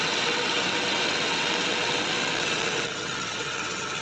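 Kubota DC-108X rice combine harvester running, a loud, steady engine and machinery drone heard up close from the operator's seat, easing slightly about three seconds in.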